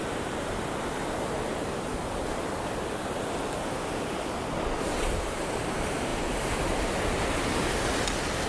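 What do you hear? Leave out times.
Breaking surf and foaming whitewater washing close around, with wind on the microphone.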